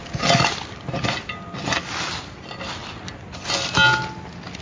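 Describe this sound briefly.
Several sharp strikes of a hand digging tool into leaf-littered forest soil.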